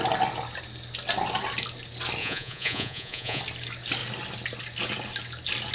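Bathroom sink tap turned on and running, the water splashing irregularly over a hand being rinsed under the stream.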